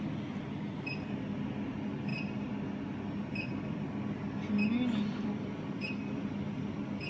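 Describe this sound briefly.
Ultra-high-frequency induction heating machine running while it heats a workpiece.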